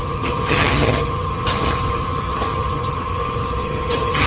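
Steady mechanical hum with two held tones, from the shrimp-boiling equipment in a steamy boiling room. Two short rushes of noise break in, about a second in and again near the end.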